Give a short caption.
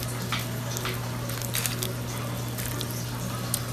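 Water poured slowly from a glass jar onto the soil of a plastic seedling tray.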